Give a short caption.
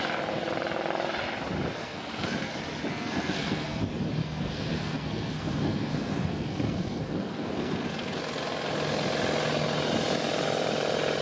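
AS355 Ecureuil 2 twin-engine helicopter flying toward the listener.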